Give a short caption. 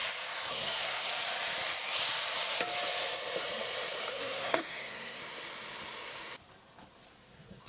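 Green soybeans and vegetables frying in hot oil in a metal wok as they are stirred.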